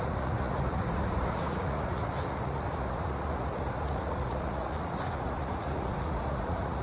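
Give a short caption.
Outdoor ambience: a steady background rumble of distant road traffic.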